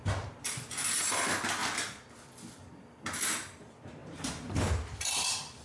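Kitchenware being handled while wet cat food is prepared: about five short clattering and scraping sounds, the loudest lasting about a second near the start.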